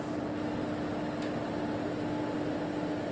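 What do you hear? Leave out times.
Idling locomotive with a steady hum over a rushing noise.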